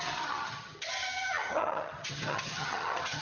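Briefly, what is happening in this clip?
Kendo sparring: bamboo shinai clacking and striking against armour, stamping feet thudding on wooden floorboards, and drawn-out kiai shouts from several players, with many sharp hits throughout.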